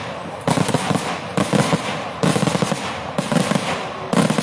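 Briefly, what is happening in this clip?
Daytime fireworks display.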